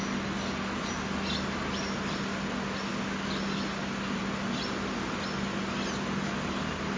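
Outdoor ambience: a steady low hum under faint, brief high-pitched chirps of distant small birds, several a second at irregular intervals.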